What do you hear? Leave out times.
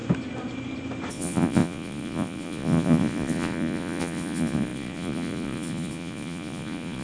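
Dog digging and pawing at a blanket on a bed: irregular bursts of fabric rustling and scratching.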